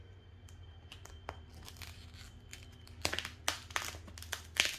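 Foam parts of a toy RC jet being pushed and worked into place by hand to lock them: a run of rubbing, creaking and clicking, sparse at first and busier and louder from about three seconds in.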